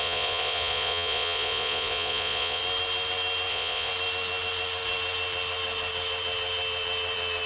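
APR AP17 cordless drill in screw mode, its motor whining steadily as it drives a wood screw into hard, dry dead wood. The pitch sinks slightly over several seconds, then winds down and stops near the end as the screw seats.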